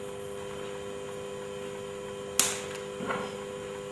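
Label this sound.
fiber stripper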